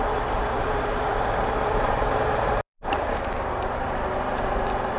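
Road noise from riding a motorcycle: a steady run of engine and wind. The sound drops out completely for a moment about three seconds in, comes back much louder, then slowly gets quieter.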